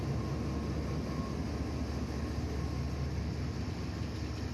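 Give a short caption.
Pakistan Railways GEU-40 diesel-electric locomotive departing.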